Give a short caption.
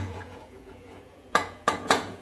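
Aluminium pressure cooker lid being fitted and locked on, a run of metal clacks and scrapes as the handles are twisted together and the whistle weight is set on the vent.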